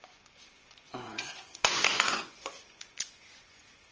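Handling noise from a TNW ASR 9mm pistol-calibre carbine and its parts: a sharp metallic click about two seconds in, a short burst of clatter right after it, then a few lighter clicks.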